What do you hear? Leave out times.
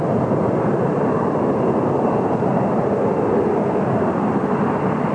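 A Saab JAS 39 Gripen's single jet engine at takeoff power during the takeoff roll. Heard from a distance, it is a steady rumble with a faint hiss above it.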